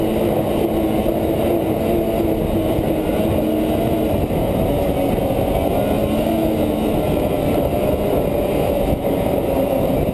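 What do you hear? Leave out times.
Polaris 550 two-stroke snowmobile engine running steadily at trail speed, heard on board the sled, its pitch dipping and rising slightly with the throttle a few times.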